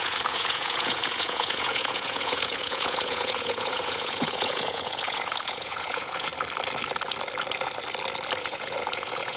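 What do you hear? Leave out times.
Water poured in a steady stream from a stainless steel pot into a plastic bucket, splashing continuously: draining the cooking water off boiled cauliflower.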